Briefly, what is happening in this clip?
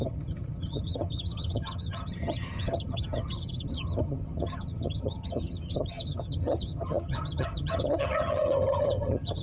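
Young chicks peeping over and over in short, high, falling chirps while broody hens cluck low among them.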